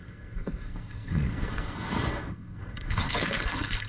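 A small halibut splashing into the water beside a canoe as it is released, the sharpest splash about three seconds in, with rustling and light knocks of handling in the boat.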